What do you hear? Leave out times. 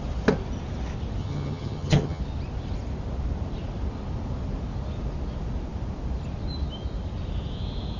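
A few sharp knocks and clicks over a steady low rumble.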